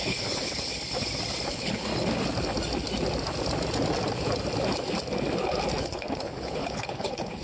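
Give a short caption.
Onboard sound of a cyclocross bike ridden fast over a bumpy grass course: wind rushing over the microphone.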